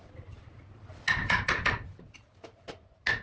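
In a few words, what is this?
lathe tool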